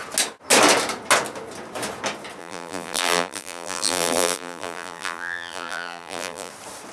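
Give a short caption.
Tin snips cutting through thin aluminum shed siding: a long run of sharp, irregular snips and crunches of the sheet metal in uneven bursts with short pauses between.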